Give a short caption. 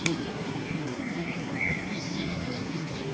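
Outdoor ambience: a steady low background rumble with small birds chirping now and then, short high chirps scattered through.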